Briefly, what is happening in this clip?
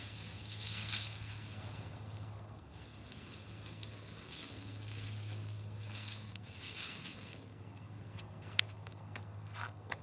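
Footsteps on garden ground with soft rustling, coming in several irregular bursts over a low steady hum.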